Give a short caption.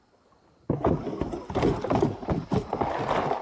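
Irregular knocks, thumps and rustling from gear being handled aboard a plastic fishing kayak, in several short clusters with quiet gaps.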